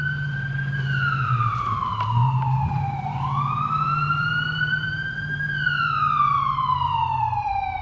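Wailing siren, its pitch sliding slowly up and down, each rise or fall lasting about two seconds, over a low steady hum.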